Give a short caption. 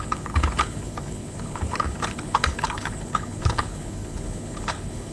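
Computer keyboard being typed on: short bunches of a few keystrokes separated by pauses, as a value in a software field is entered and deleted.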